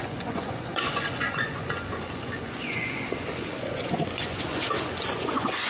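Young macaques foraging on dry leaf litter: a sharp click about half a second in, a short falling squeak around the middle, and a burst of rustling and crackling near the end.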